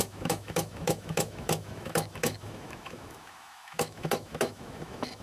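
Pneumatic nail gun firing nails into lap siding planks: a quick run of eight sharp shots about three a second, a pause of over a second, then three more in quick succession and one last shot near the end.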